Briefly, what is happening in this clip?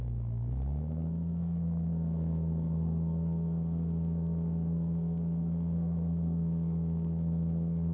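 1995 BMW M3's straight-six, run with no catalytic converters through a straight-piped exhaust ending in a Remus muffler, heard at the tailpipes.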